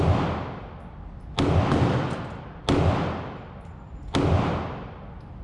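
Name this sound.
pistol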